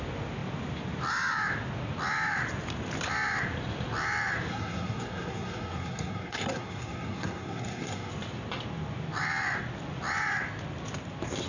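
A crow cawing: four harsh caws about a second apart, then two more later on. A single sharp click falls between the two groups.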